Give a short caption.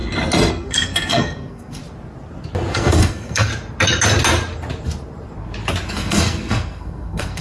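Dishes and a glass being set into a dishwasher's wire racks, giving a series of sharp clinks and knocks in small clusters, with the racks rattling as they are slid in and out.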